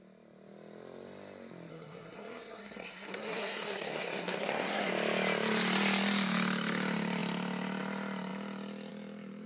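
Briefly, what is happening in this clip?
Quad bike engine running at a steady pitch as it rides along a muddy track.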